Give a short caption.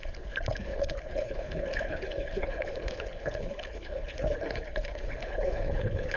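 Muffled underwater sound picked up through an action camera's waterproof housing: a steady swishing of water with scattered faint clicks.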